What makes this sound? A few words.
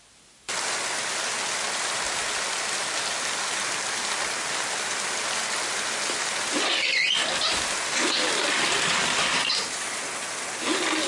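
rain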